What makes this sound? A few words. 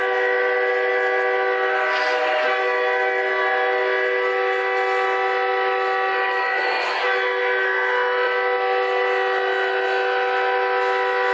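goal horn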